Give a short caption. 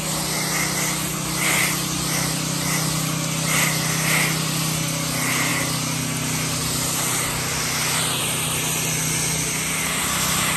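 Pressure washer engine running steadily, with the hiss of the water spray over it.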